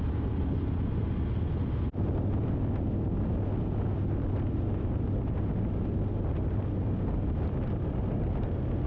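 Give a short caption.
Harley-Davidson Fat Boy's V-twin engine running steadily at road speed, with wind rushing over the microphone.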